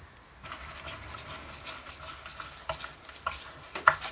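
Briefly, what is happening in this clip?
Scattered small clicks and taps of a brass ball catch being handled and fitted to a wooden cabinet frame, over a low steady hum.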